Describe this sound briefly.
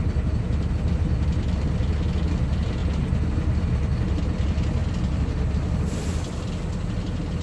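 Plaxton Beaver 2 minibus's diesel engine running with a steady low rumble, heard from inside the passenger saloon.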